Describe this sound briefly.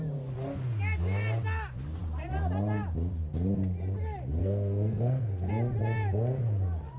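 Small off-road 4x4 pickup's engine revving hard and repeatedly, the pitch climbing and dropping again and again as it drives under load over steep dirt mounds.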